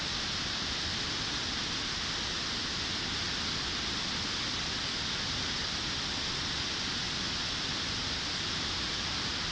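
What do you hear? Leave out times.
Steady rush of a mountain stream pouring over a sloping concrete weir into white-water rapids: an even, unbroken hiss with a low rumble underneath.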